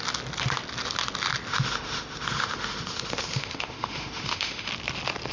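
Packaging crinkling and crackling in irregular, faint bursts as items are dug out of a mailed box and handled.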